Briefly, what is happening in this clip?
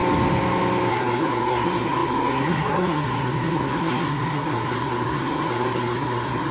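Battle Motors LET2 garbage truck with a McNeilus rear-loader body pulling up, with one short, loud air-brake hiss as it stops.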